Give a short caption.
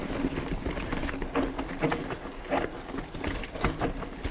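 Mountain bike descending a rough trail through dry fallen leaves: tyres rolling and crunching over leaves, rock and roots, with a constant stream of rattles and knocks from the bike over a steady low hum.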